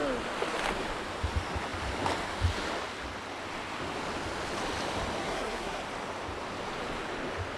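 Sea surf breaking and washing up a sandy beach, a steady wash of noise, with wind buffeting the microphone in low thumps.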